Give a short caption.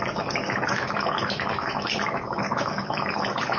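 A thin fish curry bubbling at a simmer in a steel wok: a faint, steady run of small pops and bubbles.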